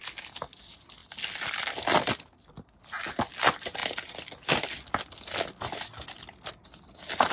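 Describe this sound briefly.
Clear plastic shrink-wrap being torn and peeled off a Blu-ray case, crinkling and crackling in three long spells with short pauses between.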